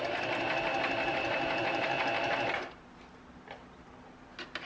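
Singer M1500 sewing machine running a line of stitches through fabric, its needle mechanism ticking rapidly and evenly for about three seconds, then stopping abruptly. This time the stitch forms properly. A few light clicks follow near the end.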